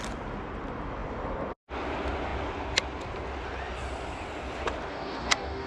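Steady outdoor background rumble, with a few sharp clicks standing out over it. It cuts out for a moment about a second in.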